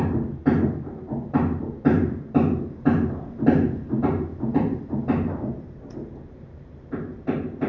Sound effects > Other mechanisms, engines, machines
Three neighboring apartments decided to remodel simultaneously, and far from being angry, I decided to record a few minutes of the torture and share it with all of you, sonic nerds of the world. Perhaps the annoyance that will accompany me for a month will be useful to someone who needs this for a project. The package includes three zones: the hammering zone, the drilling zone, and an intermediate zone where both fight equally to drive the other neighbors crazy. Enjoy the horror.